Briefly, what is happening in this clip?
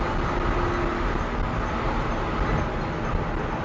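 Car engine and road noise heard from inside the cabin at highway speed.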